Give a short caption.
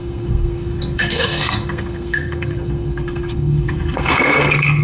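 A wire-mesh skimmer scraping and clinking against a steel kadhai as fried mathri are scooped out of the oil, in four short bursts of metal clatter. A steady low hum runs underneath.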